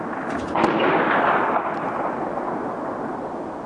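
A loud, sharp bang about a second in, trailing off in a rolling echo, then a smaller crack just under a second later, over a steady background hiss.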